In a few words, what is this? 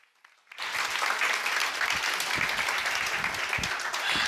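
audience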